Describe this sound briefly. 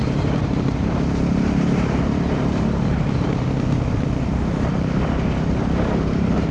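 Dirt bike engine running under way on a gravel road, its note rising and falling with the throttle.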